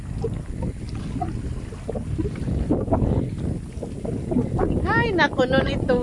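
Wind buffeting the microphone, a low uneven rumble. A person's voice calls out near the end.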